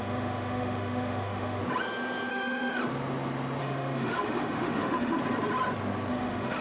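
X-Carve CNC machine's stepper motors driving the gantry through a dry run: a steady hum that changes to a higher whine about two seconds in, then shifts pitch again several times as the moves change. A single sharp click near the end.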